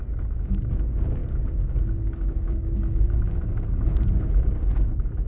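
Steady low rumble of a vehicle driving on a gravel road, heard from inside the cabin, with faint scattered ticks.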